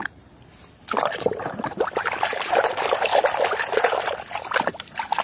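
Water trickling and splashing irregularly as a muddy toy vehicle is washed, starting about a second in.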